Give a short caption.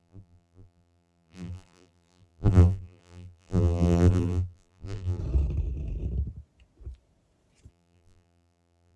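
Embroidery thread being pulled through cloth, with the fabric handled close to the microphone: irregular bursts of rubbing and scraping with quiet gaps between them.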